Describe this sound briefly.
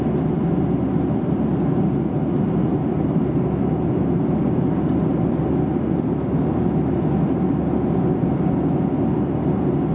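Steady cabin noise inside a Boeing 737-800 in flight: a dense rush of airflow and engine drone.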